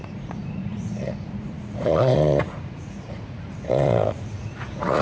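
Beagle reverse sneezing: three loud bouts of noisy, pitched inhaling through the nose, about one and a half, three and a half and four and a half seconds in. Reverse sneezing is a harmless spasm.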